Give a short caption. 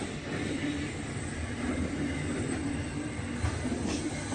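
Container freight train passing close by: a steady rumble of wheels on rail with repeated clacks from the wheels. Thin, high wheel squeals sound now and then as it takes the curve.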